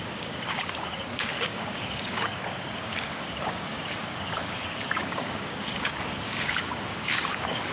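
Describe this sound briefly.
Night ambience of a steady high insect trill over a constant rush of water, broken by irregular sloshing steps and rustles through wet ground and grass.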